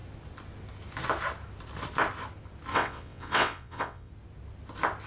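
Kitchen knife chopping onion on a wooden cutting board: about six separate knocks of the blade on the board at uneven spacing, starting about a second in, the loudest a little past the middle.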